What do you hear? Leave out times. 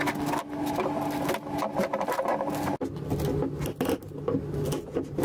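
DeWalt reciprocating saw running and cutting at the wooden plate on top of a concrete block wall.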